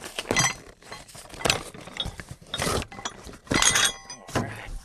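Metal sway bar kit parts (brackets, end links and a bag of bolts) clattering and clinking as they are handled in their cardboard box. A series of sharp knocks, some ringing briefly.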